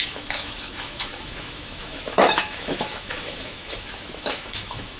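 Plastic spoons clicking and scraping against ceramic bowls of food. There are a handful of light clicks, the loudest about two and a half seconds in.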